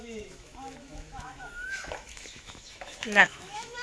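Voices of people talking in the background, with a louder spoken "no" near the end and a single faint knock about halfway through.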